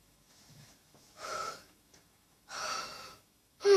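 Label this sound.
breathing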